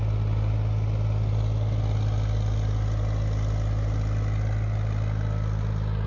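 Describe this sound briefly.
Agri King 50 hp tractor's diesel engine running steadily under load as it pulls a mouldboard plough through the field.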